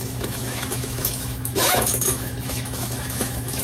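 Side zippers of a handmade fabric tote (Swoon Harriet expandable bag) being unzipped to let the sides expand, a faint rasping.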